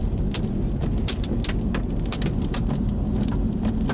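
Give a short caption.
Wind and road noise in a moving vehicle.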